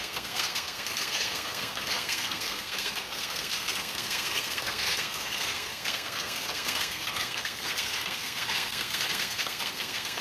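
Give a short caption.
Heavy rain mixed with hail falling on interlocking concrete paving stones: a steady, dense patter of countless small impacts.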